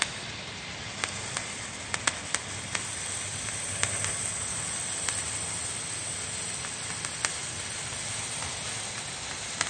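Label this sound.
firework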